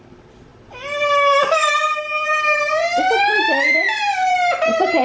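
A young boy crying: after a brief sob, a long loud wail begins about a second in, rises in pitch near its end, and breaks into more sobbing. He is crying from the sting of hydrogen peroxide being sprayed on his scraped knee.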